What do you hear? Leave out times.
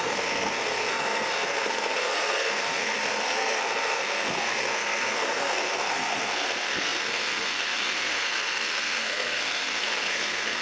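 Ride-on live-steam model of a Peppercorn A1 Pacific running, with a loud, steady rushing hiss of steam.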